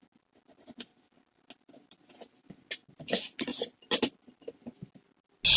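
Chef's knife slicing a red onion thin on a plastic cutting board: faint, scattered soft cuts and taps of the blade, a few a little louder midway.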